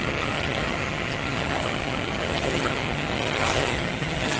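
Steady rushing noise of wind on the microphone with floodwater sloshing, and a few faint splashes or knocks in the second half.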